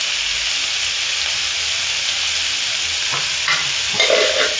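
Diced bell pepper, onion and garlic sizzling steadily in oil in a frying pan. A few sharp knocks and clinks come in the last second and a half.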